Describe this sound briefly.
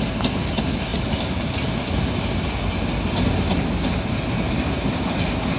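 2M62U two-section diesel locomotive hauling a freight train past, its two-stroke diesels giving a steady drone, with light clicks of wheels over the track here and there.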